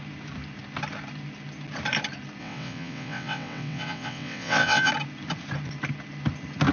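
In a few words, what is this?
knife on plate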